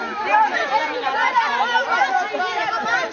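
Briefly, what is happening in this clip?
A group of children and adults chattering, many voices talking at once with no single speaker standing out.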